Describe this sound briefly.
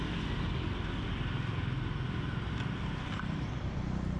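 Steady street traffic noise from passing motorbikes and cars.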